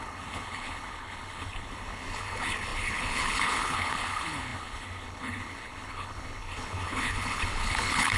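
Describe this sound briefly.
Whitewater surf foam rushing around a kayak as it is paddled out through broken waves, with the paddle blades splashing.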